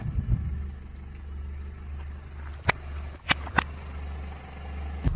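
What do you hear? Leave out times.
A car tyre rolling slowly over and crushing things on asphalt, over the car's low engine hum. It opens with a loud burst of crunching as dry pasta is crushed.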